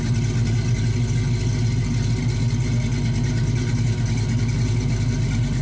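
Classic Chevrolet car engine idling steadily through its exhaust, a loud, fast, uneven rumble heard from behind the tailpipes.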